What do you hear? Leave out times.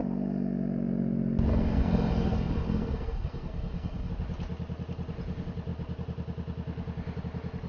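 Honda CBR500R's parallel-twin engine running steadily at low revs, heard from a camera mounted on the bike while it rolls slowly in traffic and waits at a light.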